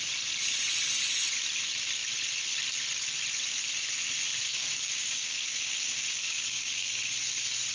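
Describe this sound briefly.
Long rainstick held upright, its filling trickling down through the tube in a steady rain-like hiss.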